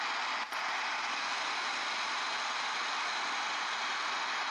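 Degen DE1103 shortwave receiver on 5040 kHz giving out a loud, steady hiss of static from its speaker: electrical noise from the connected laptop getting into the radio, 'much higher' than without it. The hiss drops out briefly twice in the first second.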